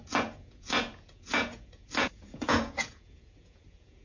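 Kitchen knife slicing garlic cloves on a bamboo cutting board: about six sharp knocks of the blade on the board, roughly half a second apart.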